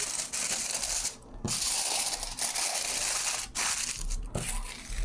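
Aluminium foil sheet crinkling as hands fold it tightly around a rice cake, with a couple of brief pauses between folds.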